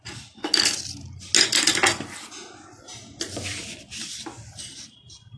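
Handling noises as a sheet of drawing paper is shifted and a pencil is moved about on it: rustling and sliding with clattering knocks, loudest about one second and one and a half seconds in, then lighter scrapes and ticks.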